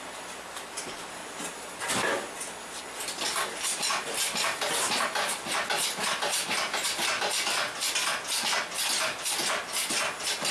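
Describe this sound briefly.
Hydraulic engine hoist (cherry picker) lifting a car engine out of its bay on a chain.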